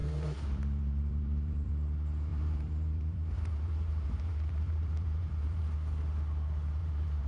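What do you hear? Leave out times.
Car engine and road noise heard inside the cabin while driving at speed: a loud steady low drone.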